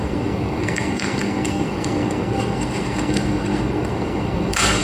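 Plastic mechanism of a disposable endoscopic linear cutter stapler being worked by hand after firing: a few light ticks, then one sharp click near the end as the stapler is reset and its jaws released.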